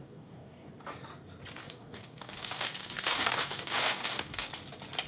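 Foil wrapper of a Panini Prizm basketball card pack crinkling as it is torn open. The crinkling starts about two seconds in and lasts about three seconds.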